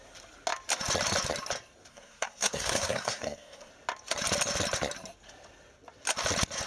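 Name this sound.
small engine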